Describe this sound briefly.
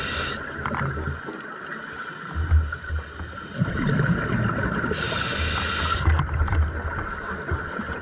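Scuba diver breathing through a regulator underwater.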